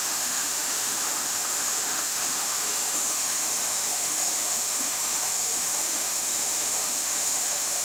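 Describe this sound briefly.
Commercial flushometer toilet running without stopping: a steady, unbroken rush and hiss of water that never shuts off.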